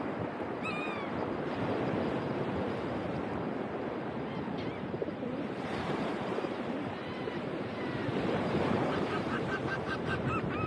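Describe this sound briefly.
Surf washing steadily onto the beach.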